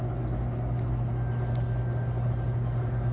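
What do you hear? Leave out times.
Steady low machine hum that holds throughout and grows slightly louder.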